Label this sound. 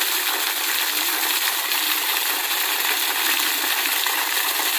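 water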